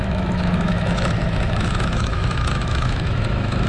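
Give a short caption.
Motorcycle engine running steadily at cruising speed on a wet road, under a constant rush of wind and road noise. A thin high whine drifts slightly up and down in pitch.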